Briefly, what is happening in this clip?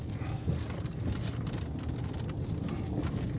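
Police car rolling slowly over a gravel drive and a rough grass field: a low rumble of tyres and suspension that fades as the car slows to a stop.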